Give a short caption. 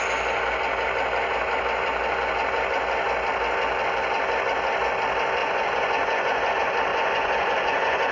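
Diesel locomotive sound from HO scale locomotive RLIX 437.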